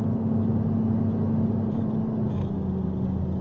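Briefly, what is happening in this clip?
Steady low drone of a vehicle's engine and tyres at highway speed, heard from inside the cabin.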